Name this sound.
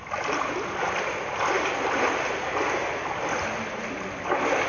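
water splashing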